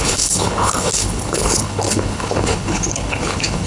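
A person biting into a large orange wedge and chewing it: a scattered run of short, wet biting and chewing clicks.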